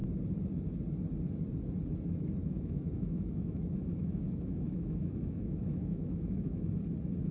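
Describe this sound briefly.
Steady cabin drone of an Airbus A320neo in flight after takeoff, engine and airflow noise heard inside the cabin at a window seat over the wing, deep and even.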